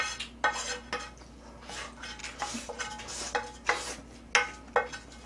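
A metal utensil scraping and clinking against the inside of a two-handled metal pan, scraping out the last of the noodles: a string of short scrapes and clinks, about two a second, some ringing briefly.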